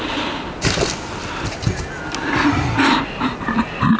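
A scooter rider hitting the ground with a couple of thumps, then hoarse groaning and gasping from the fallen rider, loudest about three seconds in.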